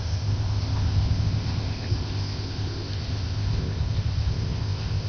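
A steady low hum, like a motor or distant engine, that grows louder about three and a half seconds in, over a faint even hiss, with a faint bird chirp or two.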